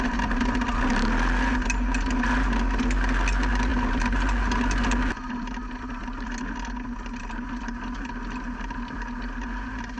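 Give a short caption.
Sprint car V8 engine running at a steady speed, heard on board.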